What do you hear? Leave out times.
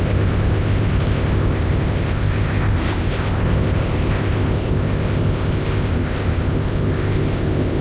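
Motorcycle at highway speed: heavy wind buffeting on the bike-mounted camera's microphone over a steady engine note that shifts slightly in pitch a few times.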